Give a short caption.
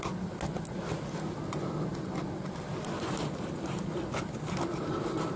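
Scattered light metal clicks and taps of a thin metal tool against a tin can whose lid has been milled loose, prying at the cut lid.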